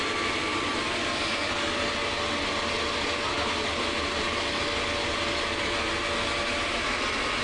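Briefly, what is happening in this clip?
Steady electrical hum and hiss from bench equipment.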